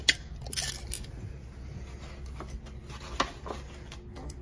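A small brown paper gift bag rustling and crinkling as it is handled, with a few sharp clicks and taps. The loudest click comes just after the start, and a short rustle follows about a second in.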